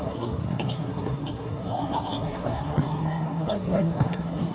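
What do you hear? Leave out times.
A basketball bouncing irregularly on an outdoor court, heard from a distance as sharp knocks.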